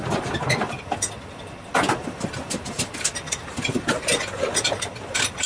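Wrenches clicking against a hydraulic hose fitting as it is tightened: scattered light metallic clicks, the sharpest about two seconds in, with a few more near the end.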